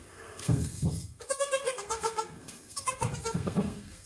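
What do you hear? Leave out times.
Goats bleating.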